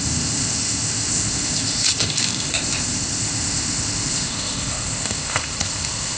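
A few sharp plastic clicks about one and a half seconds in as the ignition module is pried off the distributor with a screwdriver, over a steady low hum.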